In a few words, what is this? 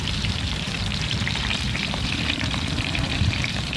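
frying food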